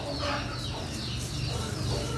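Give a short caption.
Chickens clucking, with short chirping bird calls scattered through, over a steady low hum.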